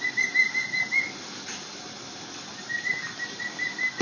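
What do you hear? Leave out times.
Young emu whistling: four short runs of quick, high, even peeps, all at one pitch.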